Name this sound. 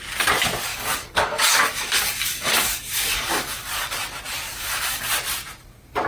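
paper towel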